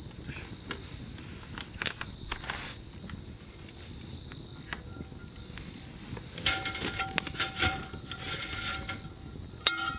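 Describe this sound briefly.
Insects chirping in a steady, pulsing high trill over a burning wood campfire that gives off irregular sharp pops and crackles.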